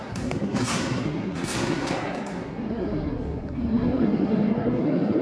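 A quick run of about five sharp knocks and thuds in the first two and a half seconds, typical of airsoft shots and BBs striking the arena's wooden walls, then a low rumble of movement close to the microphone.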